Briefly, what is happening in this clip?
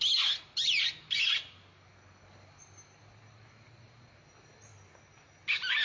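A bird calling close by in two loud bursts of short notes that bend sharply in pitch.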